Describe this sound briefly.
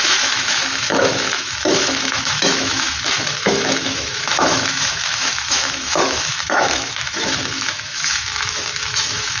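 Fried rice sizzling in a frying pan over a gas flame as a spatula stirs and turns it, with irregular scrapes and knocks of the spatula against the pan over the steady sizzle.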